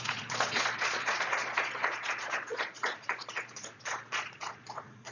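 Audience applauding: many hands clapping together, thinning to scattered claps after about three seconds and dying out near the end.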